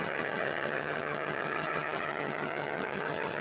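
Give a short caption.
Model steam train running past on its layout.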